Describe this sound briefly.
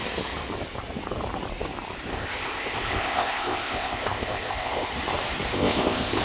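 Wind buffeting the microphone over the wash of waves on the shore.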